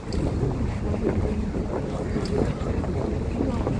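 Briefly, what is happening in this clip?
Wind rumbling on a phone's microphone over the shuffle and low murmur of a crowd walking along a street.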